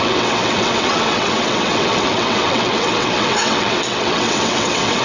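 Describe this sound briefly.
Pancakes sizzling in oil in a cast-iron skillet, with a few sharp clicks and scrapes of a metal spatula against the pan as they are turned over one by one.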